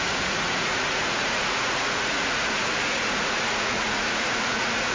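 Loud steady hiss with the faint, steady drone of a Poclain EC 1000 hydraulic excavator's engine working underneath it.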